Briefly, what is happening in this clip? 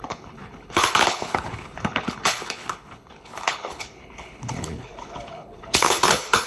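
Plastic blister pack and cardboard card of a 1/64 diecast car being pulled apart by hand.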